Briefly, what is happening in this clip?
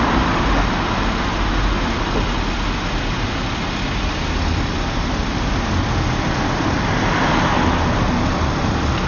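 Road traffic on a city street.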